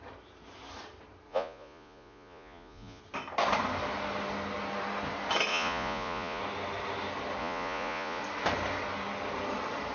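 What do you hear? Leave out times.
A few scattered knocks and clicks.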